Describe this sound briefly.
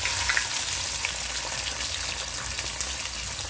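Bangamary fish sizzling steadily as they fry in hot oil in a pan.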